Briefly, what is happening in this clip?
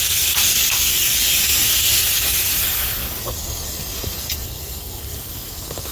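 Diced beef sizzling as it sears in a hot double-sided pan on a wood-burning stove top.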